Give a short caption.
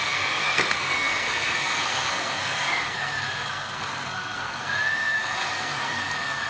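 Electric hand mixer running, its beaters creaming butter, sugar and oil in a plastic bowl.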